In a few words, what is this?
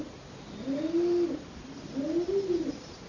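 pigeon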